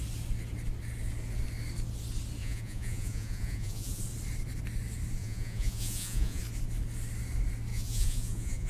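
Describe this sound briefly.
Hands rubbing and pressing over a patient's skin during soft-tissue massage.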